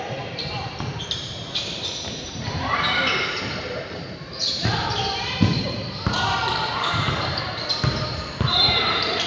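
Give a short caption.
Basketball bouncing on a gym's hardwood floor amid unclear voices echoing in the hall.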